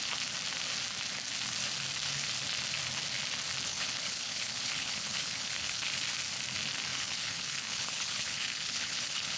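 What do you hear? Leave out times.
Chicken steak frying on a small black iron griddle plate: a steady sizzle with fine crackling of spitting fat.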